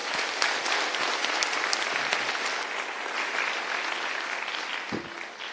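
An audience applauding in a large hall: many hands clapping at once, steady for several seconds and then dying away near the end.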